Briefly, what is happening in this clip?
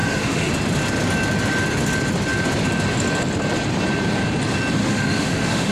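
Freight train's cars rolling past, steel wheels rumbling and clacking over the rails in an even, unbroken run, with a steady high-pitched tone above the rumble.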